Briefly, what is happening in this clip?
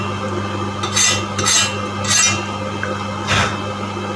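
Short metal-on-metal scraping strokes over a freshly arc-welded bead on a steel tube, cleaning the slag off the weld.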